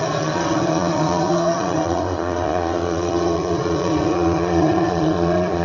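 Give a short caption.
A car engine running steadily at speed, its pitch dipping and rising a couple of times as the revs change.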